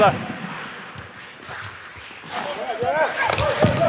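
Men shouting on an ice rink while hockey sticks knock a small ball about on the ice: a shout cuts off at the start, a few sharp stick hits follow in a quieter stretch, and the calls start again near the end with a louder hit.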